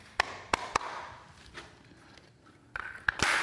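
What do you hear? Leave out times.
Swisstrax interlocking plastic floor tiles and edge pieces being handled and snapped into place on concrete: many sharp clicks and clacks.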